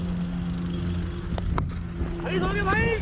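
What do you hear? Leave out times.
Wind rumble on a helmet-mounted action camera's microphone, under a steady low motor hum.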